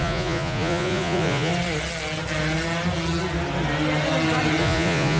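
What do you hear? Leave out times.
Racing motorcycle engines revving up and down as the bikes run through standing water at full throttle, over a steady hiss of rain.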